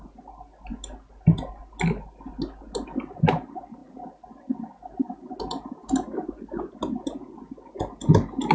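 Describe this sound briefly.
Computer mouse buttons and keyboard keys clicking irregularly as a Blender model is edited, over a faint steady hum.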